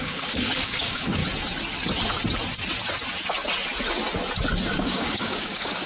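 Water dripping like rain in a wet railway tunnel: a steady splashing hiss with many scattered drips, and a few low thumps, the loudest about four and a half seconds in.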